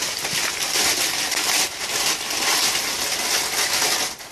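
Clear plastic bag crinkling in irregular rustles and crackles as it is handled and pulled open, going quiet near the end.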